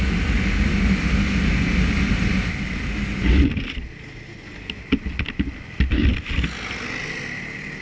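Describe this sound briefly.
Snowmobile engine and track running under way at trail speed, with a steady high whine over the engine note.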